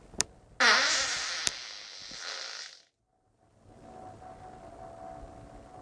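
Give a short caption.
A person breaking wind.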